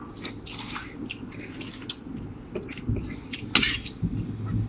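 Spoons and forks clinking and scraping against plates and a metal bowl during a meal: scattered light clinks, with a sharper one just before four seconds in.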